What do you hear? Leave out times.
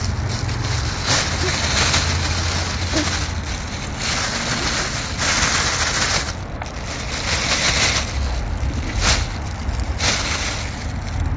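Barred Rock hens clucking softly while they peck at scattered rice, with scattered short clicks.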